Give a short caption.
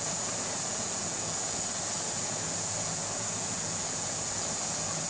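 Eurocopter EC145 helicopter running on the ground with its rotors turning: its twin turboshaft engines give a steady high turbine whine over the even whoosh of the main and tail rotors. Loud and unchanging throughout.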